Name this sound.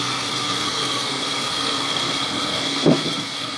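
band saw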